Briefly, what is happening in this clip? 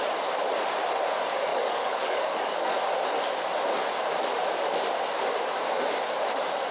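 Cabin running sound of a KiHa 40 series diesel railcar at speed: the wheels click over the rail joints in a steady rhythm under continuous rumble and rail noise.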